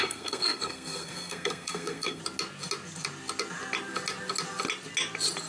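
A string of light metallic clicks and clinks, irregular and several a second, from a steel feeler gauge and a piston being handled against the bare cast-iron engine block while piston-to-wall clearance is checked.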